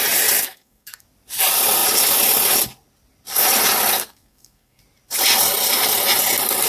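Aerosol cleaner sprayed through a thin extension straw onto a model locomotive's plastic chassis, hissing in four blasts. The first stops about half a second in, a second and a shorter third follow in the middle, and a longer fourth starts about two-thirds through.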